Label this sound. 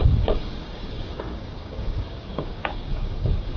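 spoon in mug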